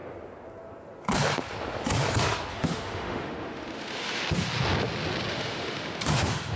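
Professional aerial fireworks display going off: sharp booms of shells, several in quick succession about one to two and a half seconds in, another about four seconds in and a pair near the end, with a softer rushing hiss in between.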